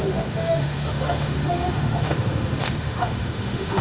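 Background ambience: scattered short chirps over a steady low hum, with a sharp click a little under three seconds in.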